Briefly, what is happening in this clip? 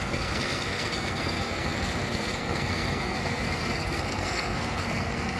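Fire engines' diesel engines running steadily at the fire scene, a continuous drone with a hiss over it.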